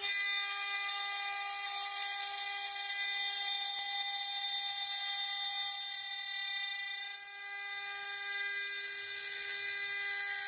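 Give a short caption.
CNC glass milling machine's spindle driving a water-cooled diamond cutter through a glass sheet: a steady, loud whine of several fixed tones over a grinding hiss.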